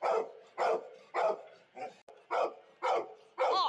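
A dog barking over and over at a steady pace, about two barks a second.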